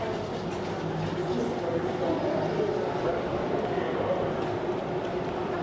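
Indistinct voices over a steady rumble of shop-floor background noise.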